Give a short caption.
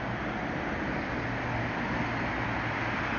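Road traffic, cars passing one after another in slow swells.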